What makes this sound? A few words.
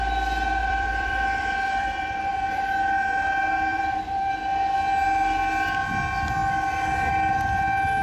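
train horn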